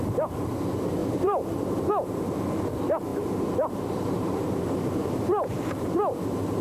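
Steady wind noise, crossed by a short pitched call that rises then falls, repeated every second or so, often in pairs.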